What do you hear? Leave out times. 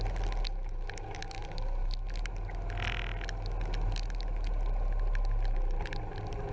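Onboard sound of a Yamaha SR400's air-cooled single-cylinder four-stroke engine while riding, its engine speed rising and falling with the throttle, over steady hiss of wind and rain with tyres on a soaked road.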